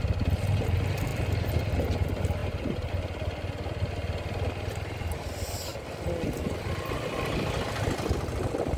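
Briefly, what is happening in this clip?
Small motorcycle engine running at low speed as the bike rolls along a dirt track.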